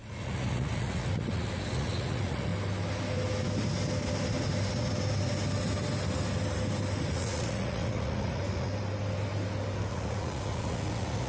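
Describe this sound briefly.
Locomotive-hauled double-deck passenger train running past on the tracks below, over steady city traffic noise.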